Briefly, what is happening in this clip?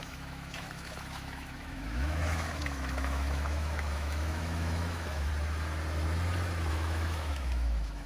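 Jeep Wrangler engine revving under load as its front tyre spins and claws through a muddy rut, with dirt spraying off the tread.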